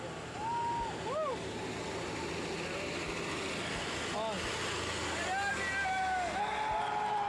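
Passing road traffic, with people shouting and whooping over it several times: short calls about half a second in and again midway, then a long drawn-out whoop near the end.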